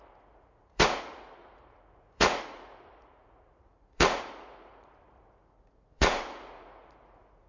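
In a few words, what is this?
pistol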